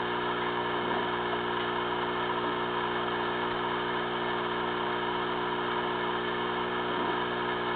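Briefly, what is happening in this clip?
Steady electrical hum with many even overtones, unchanging throughout.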